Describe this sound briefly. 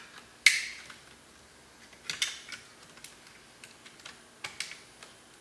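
Wiring harness connectors being pushed into the plastic power window switch panel of a 1997 Buick LeSabre door: scattered sharp plastic clicks and rattles.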